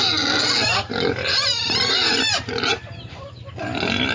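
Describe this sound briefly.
Sows in a pen grunting.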